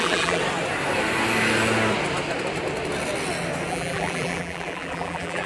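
A car engine running with a steady low hum, amid people talking in the street.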